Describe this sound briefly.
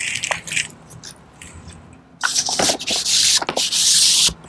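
Paper LP inner sleeves and cardboard record jackets rustling and sliding against each other as they are handled, in two longer rustles with scattered light taps and clicks.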